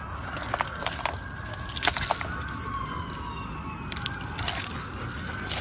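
Emergency vehicle siren wailing, its pitch slowly rising and falling, with several sharp clicks and knocks from the phone being handled.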